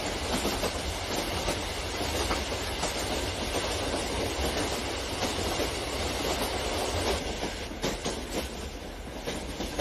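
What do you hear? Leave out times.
Large-scale electric model trains rolling along the track.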